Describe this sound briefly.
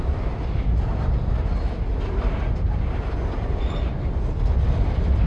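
Freight train of covered hopper cars rolling past close by: steady wheel-on-rail noise with clicking wheels and a few short, high wheel squeals.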